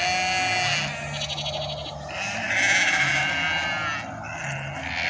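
Dorper sheep bleating, several calls one after another. One call has a fast quaver in it, and the loudest comes about two and a half seconds in.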